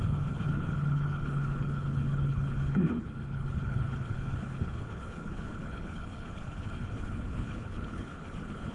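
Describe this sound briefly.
Motorized bicycle's small engine running while riding, under heavy low wind rumble.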